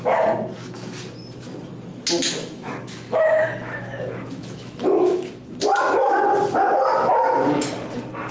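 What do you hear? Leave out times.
Shelter dogs barking in their kennel runs.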